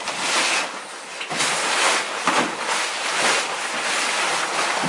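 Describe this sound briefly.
Fabric treadmill cover rustling and swishing as it is tugged and pulled off the treadmill, in uneven, on-and-off bursts of noise.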